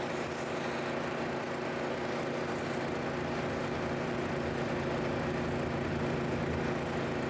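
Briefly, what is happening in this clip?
Small combustion engine running steadily at a constant speed, an even drone with no change in pitch.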